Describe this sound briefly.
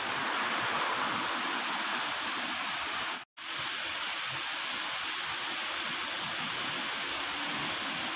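Water from a stacked-rock garden waterfall splashing steadily down into a shallow pond.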